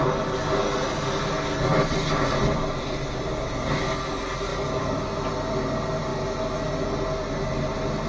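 High-pressure drain jetter running steadily with a constant machine hum and hiss while it jets a blocked sewage pipe.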